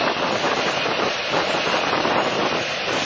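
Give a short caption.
Boeing 777X's GE9X turbofan engines at taxi power.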